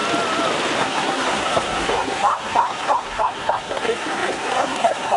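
Steady rush of a rocky forest stream. About halfway in, a repeated chirping call joins it, short rising-and-falling notes about three a second.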